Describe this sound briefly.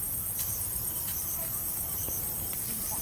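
Night forest ambience: a steady, high-pitched chorus of crickets with short repeated insect chirps.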